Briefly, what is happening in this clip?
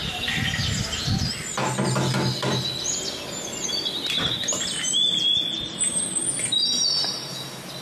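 Small birds chirping and twittering throughout.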